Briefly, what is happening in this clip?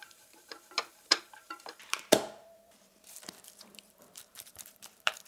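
A small electric kitchen appliance motor runs with a steady whine in three short bursts.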